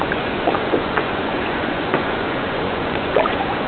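Water lapping and trickling against a kayak hull on a gentle sea, with a few faint scattered ticks.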